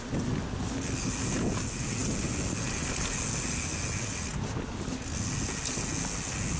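Wind rushing over the microphone along with the rumble and rattle of a mountain bike rolling down a dirt singletrack, with a few sharp clicks from the bike over the rough trail.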